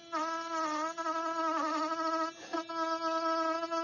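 Handheld rotary tool running at high speed with a steady high whine as its small disc works over the metal base plate of a 1950s GE fan, wavering slightly in pitch. It drops out briefly right at the start and again about two and a half seconds in.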